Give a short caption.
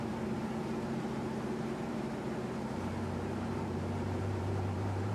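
Boat's engine running under way.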